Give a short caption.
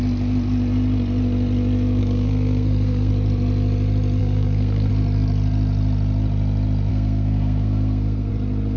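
Kawasaki Z1000 inline-four engine through an aftermarket Hurricane Evolution exhaust, just cold-started.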